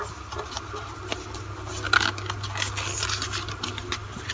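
White cardboard phone-box insert being handled and turned over: light scraping, rubbing and tapping of cardboard, with a louder scrape about two seconds in, over a low steady hum.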